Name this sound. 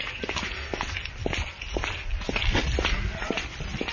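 footsteps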